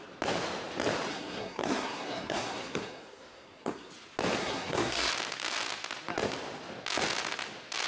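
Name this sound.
fireworks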